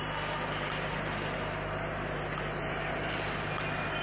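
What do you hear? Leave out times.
Steady background hiss with a low, even hum, with no clear event standing out.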